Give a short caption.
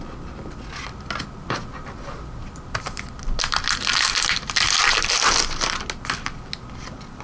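A foil trading-card pack being torn open.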